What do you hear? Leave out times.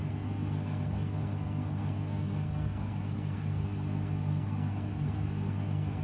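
Mademsa top-load washing machine running with a steady low hum in the last stage of its spin cycle, just before it shuts off.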